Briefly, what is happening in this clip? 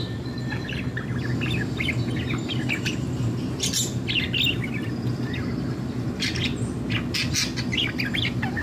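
A female budgerigar warbling: a long, uneven stream of quick chirps, clicks and squeaky whistled notes, with louder bursts now and then.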